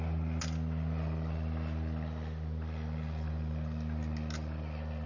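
Steady low machine drone, an even hum with no change in pitch. One sharp click comes about half a second in, and a few fainter clicks near the end.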